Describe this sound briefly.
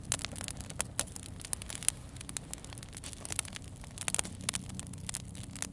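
Wood campfire crackling, with frequent irregular pops and snaps over a low steady hum.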